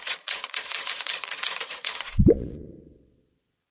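Typewriter keys clacking rapidly, about five strokes a second for just over two seconds, then one loud low thud.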